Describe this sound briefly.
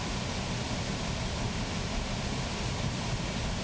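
Water rushing through the wooden mill race beneath an undershot mill wheel: a steady, unbroken sound of falling, churning water with no knocks or rhythm.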